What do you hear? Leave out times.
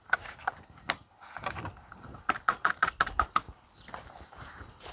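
Ford Flex plastic cowl trim panel being pressed down and snapped into place along the base of the windshield: a series of sharp clicks and knocks.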